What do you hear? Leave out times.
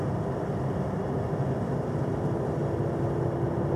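2022 Camaro SS 1LE's LT1 6.2-litre V8 running hard at track speed, heard from inside the cabin.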